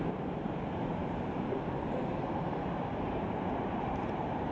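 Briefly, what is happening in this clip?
Busy city street traffic: motor scooters and cars passing close by, with a street sweeper truck's engine running among them.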